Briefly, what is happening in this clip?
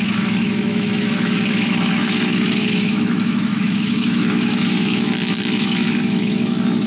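Nanchang CJ-6A trainer's nine-cylinder radial aircraft engine running steadily at low power.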